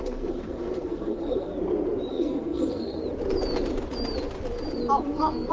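A flock of domestic pigeons cooing together, many calls overlapping into a continuous low cooing. Short, high chirps from another bird repeat over it, with a few louder calls near the end.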